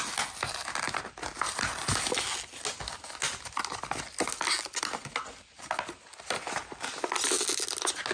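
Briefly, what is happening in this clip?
A Matchbox toy car's blister pack being torn open by hand: the cardboard backing card tearing and the clear plastic blister crinkling, in irregular sharp crackles throughout.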